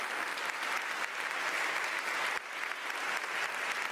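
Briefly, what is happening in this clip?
An audience clapping steadily, a full round of applause.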